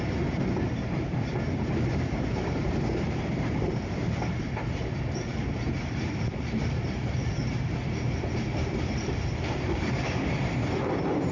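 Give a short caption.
Passenger train running along the track, heard from on board.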